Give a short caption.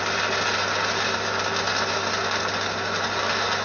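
Stick-welding arc burning steadily on a rod electrode.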